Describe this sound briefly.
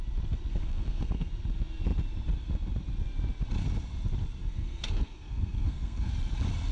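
Harley-Davidson V-twin touring motorcycle running on the road.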